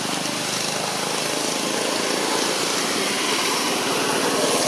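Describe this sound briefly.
Steady outdoor background noise.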